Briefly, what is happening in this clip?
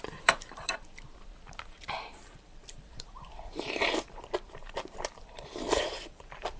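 Close-miked eating: chewing and mouth clicks throughout.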